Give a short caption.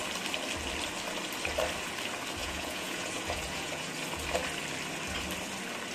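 Oil sizzling steadily in a steel kadai around potato cubes and freshly added fresh double beans, with a small pop now and then.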